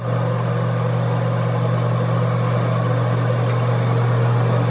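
A steady low mechanical hum with a faint even hiss above it, starting right at the beginning and holding unchanged.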